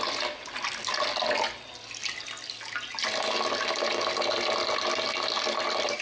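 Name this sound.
water tap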